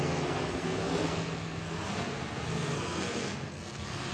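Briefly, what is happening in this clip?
Demolition derby cars' engines revving hard, the pitch rising and falling again and again.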